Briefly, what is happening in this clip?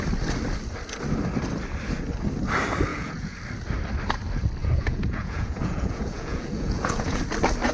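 Mountain bike descending dirt singletrack at speed: wind buffeting the microphone over the tyres rolling on dirt and rock, with frequent sharp clatters and knocks as the bike hits bumps.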